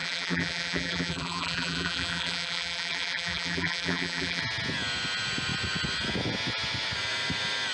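RC model boat's outboard motor running with a high whine that dips in pitch and climbs back about a second in, again about four and a half seconds in, and near the end, as the throttle eases and opens. Water splashes and churns against the small hull underneath.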